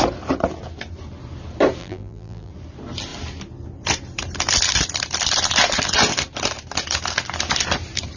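Foil trading-card booster packs tapped and shuffled into a stack on a wooden table, then a foil pack crinkling and crackling as it is torn open, busiest from about halfway through.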